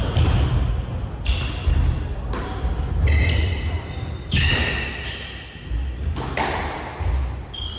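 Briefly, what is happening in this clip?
Squash rally.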